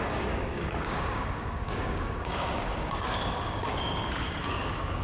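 Badminton rally: rackets striking a shuttlecock, a series of sharp hits about once a second, irregularly spaced, with a few short high squeaks of shoes on the court floor over a steady hall hum.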